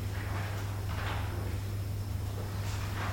students writing an exam. you can hear them thinking
ambience, atmosphere, clasroom, exam, students, university, writing